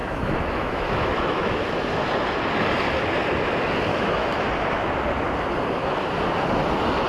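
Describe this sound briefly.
Ocean waves and surf washing steadily.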